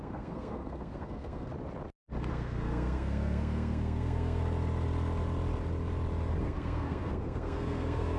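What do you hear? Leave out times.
Motorcycle engine running while riding, mostly covered by steady wind rush on the microphone.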